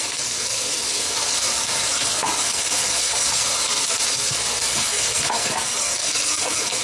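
Steady sizzle of chicken frying in a pan, with a sharp click about two and a half seconds in and another about five and a half seconds in as an immersion blender is handled on its stand.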